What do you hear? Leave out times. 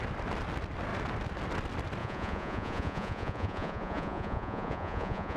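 Heavy wind rush on the microphone of the camera mounted on a HobbyKing SkyEye FPV airplane as it glides down to land.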